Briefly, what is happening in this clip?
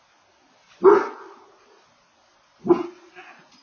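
Bernese Mountain Dog puppy barking.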